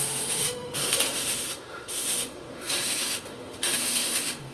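Arc welding on a steel frame: the arc crackles steadily, stopping and restarting about five times in short runs.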